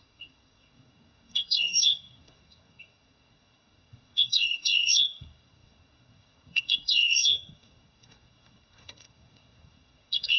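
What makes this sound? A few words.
goldfinch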